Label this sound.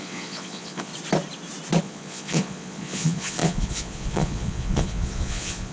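tyre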